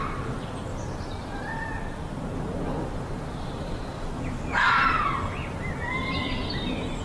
Scarlette Manor Way, London, UK - Fox Calls - Brockwell Park
A recording made overnight from my balcony window recording the foxes in Brockwell Park calling, January 2020. It was a calm evening, very little wind. There was some great fox vocalisations in this, recorded using a sony PCMD100 in a rycote blimp.
15 January, 03:00